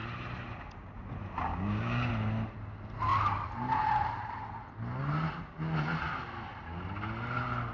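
Opel Astra estate's engine revving up and dropping back over and over as it is driven hard around tight turns. Tyres squeal, loudest about three seconds in.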